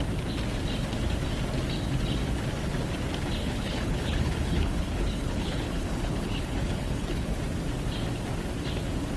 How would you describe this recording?
It's a kind of wet snow recording from inside a car. A mix of rain and snow, what is also well heard in the recording. While I was recording the snow also bird were pretty loud, which are well heard in the mix. TASCAM DR100-MKIII, MikroUSI Omni Directional Microphones